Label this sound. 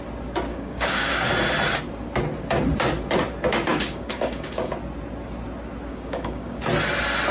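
cordless drill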